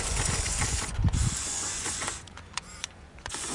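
Small electric RC crawler's motor and gearbox working as its tyres climb over rocks, towing a trailer: mechanical clicking and creaking over a low rumble, quieter for a second or so past the middle.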